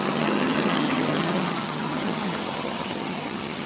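A Toyota HiAce van driving past on a wet street, its engine hum and tyre noise swelling about a second in and then fading, over steady city traffic noise.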